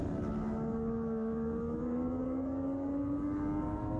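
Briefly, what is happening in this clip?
Triumph Daytona 675R's 675 cc inline three-cylinder engine at race pace, its revs rising and falling as the rider works through corners.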